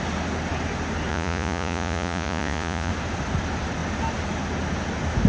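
River rapids rushing steadily over a ledge of whitewater. Near the end a gust of wind buffets the microphone with a brief loud rumble.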